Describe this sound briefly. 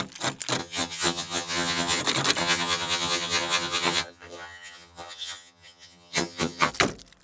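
A key scraping and rattling at a van's snow-crusted door handle and lock, with the bunch of keys on its lanyard jangling.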